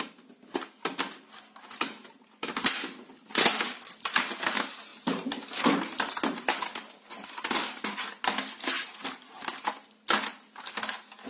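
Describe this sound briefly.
Irregular clicks and knocks of a Toshiba laptop being handled: keys pressed and the plastic case knocked.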